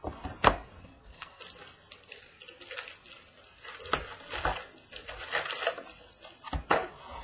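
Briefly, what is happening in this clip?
A box of Prizm Draft Picks baseball card packs being opened and handled: packs and cardboard rustling and clacking against the table in irregular bursts, with sharp clicks.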